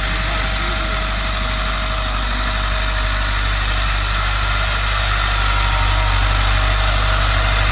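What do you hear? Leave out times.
Massey Ferguson 385 tractor's diesel engine running steadily under load while pulling a tine cultivator through the soil.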